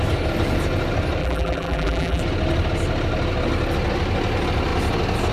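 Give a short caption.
Scania R truck's diesel engine idling steadily, heard from inside the cab.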